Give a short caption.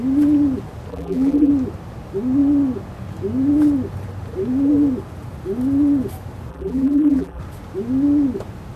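Domestic pigeon cooing.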